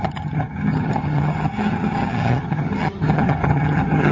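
Short-course off-road race truck engines at full throttle off the start, the engine note rising, heard from an onboard camera. There is a brief drop-out a little past three seconds in, and the engine sound is louder after it.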